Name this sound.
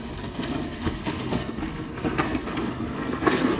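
hand cart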